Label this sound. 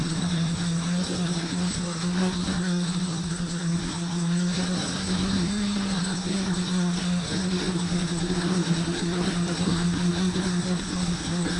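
quadcopter drone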